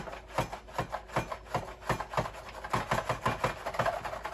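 Pampered Chef Rapid-Prep Mandoline being pumped fast, its plunger pushed down again and again to cut carrot into sticks: quick, regular chopping knocks, about four a second.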